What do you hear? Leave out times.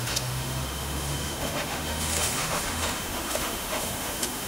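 A dog panting while it plays with a ball, with scattered light clicks and knocks.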